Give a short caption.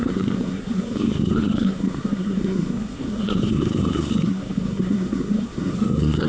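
A British Shorthair kitten purring softly and continuously.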